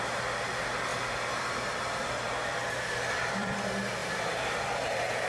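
Handheld hair dryer running steadily, blowing on a person's hair: an even rush of air with a low hum beneath it.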